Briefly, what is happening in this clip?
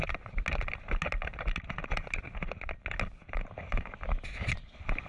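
Someone running on a concrete floor: rapid footsteps and rattling gear, with a busy run of knocks and sharp cracks. Rumble from movement and wind on the microphone underlies it.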